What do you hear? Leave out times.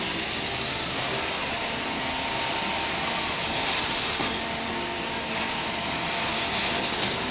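Carpet steam-cleaning (hot water extraction) wand running over carpet: a loud, steady hiss of vacuum suction that starts suddenly, with a few brief louder surges.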